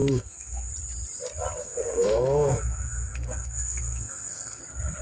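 Insects shrilling steadily in a high, even tone, with a brief voice sound right at the start and a short wavering vocal sound about two seconds in, the loudest moment.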